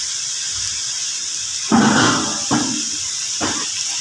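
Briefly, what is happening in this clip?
Sliced onions and spices sizzling in hot oil in an aluminium pot, with a few spoon scrapes.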